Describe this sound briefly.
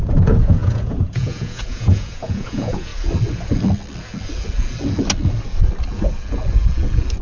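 Wind buffeting the microphone and choppy water against a small aluminum boat's hull, a dense uneven low rumble, with a few short clicks scattered through it.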